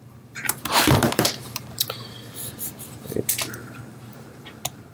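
Rustling and clicking handling noise: a loud cluster of rustles and sharp knocks about a second in, then scattered short clicks.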